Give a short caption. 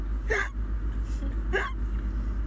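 Steady low rumble inside a car cabin.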